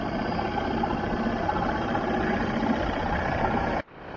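Boat outboard motor running steadily at low speed. Its sound cuts out suddenly about four seconds in and comes back within half a second.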